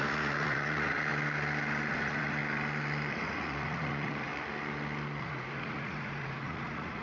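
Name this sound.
truck engine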